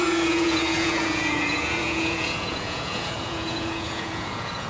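Racing R/C model airplane engines whining as a plane passes low and flies off. The whine falls slightly in pitch and fades, and a fainter whine returns briefly about three and a half seconds in.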